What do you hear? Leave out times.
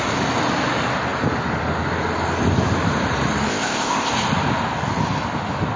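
Road traffic on a wet road: a steady rush of tyre noise and engines.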